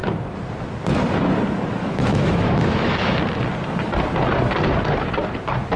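Fireworks display: a continuous low rumble of shell bursts, with sharp reports about a half and two seconds in. Near the end comes a rapid run of cracks as ground-fired comets shoot up.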